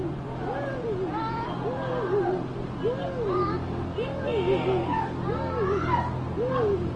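A person's voice repeating the same rising-and-falling wail, about once a second, with fainter higher cries over it.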